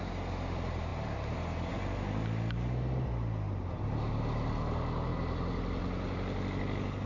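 A jeepney's diesel engine running just ahead in traffic, its pitch rising and then falling about two and a half seconds in, over a steady rush of wind and road noise.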